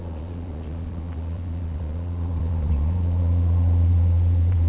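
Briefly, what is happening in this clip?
A steady low mechanical hum that grows gradually louder.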